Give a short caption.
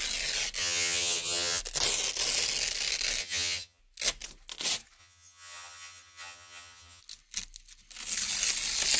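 Velcro (hook-and-loop) strips being slowly peeled apart in long, continuous crackling rips.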